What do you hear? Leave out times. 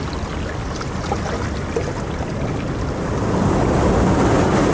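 Surf washing on a beach.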